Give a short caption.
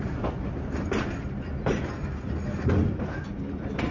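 Passenger train coaches rolling slowly, heard from on board: the wheels give irregular sharp clacks over rail joints and yard points above a steady low rumble and hum.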